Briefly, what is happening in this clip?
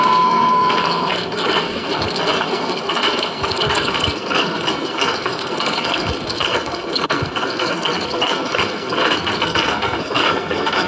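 A cold start of a Dodge pickup's diesel engine, 20 degrees out, played back through a phone's speaker.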